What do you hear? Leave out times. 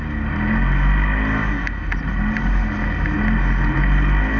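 Polaris RZR side-by-side's engine running as it drives through deep powder snow, the revs rising and falling several times with the throttle. Heard from inside the open cab, with a steady rushing noise and a few sharp clicks.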